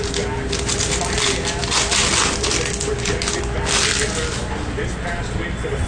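Cellophane wrapper of a trading-card pack crinkling and tearing as it is opened by hand, a run of sharp crackles from about a second in until about four seconds.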